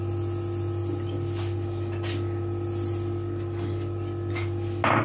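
A steady low electrical hum with faint soft rustling as icing sugar is poured from a small bowl onto a bowl of ground sellou mixture. A sudden loud sound comes near the end, just as a voice starts.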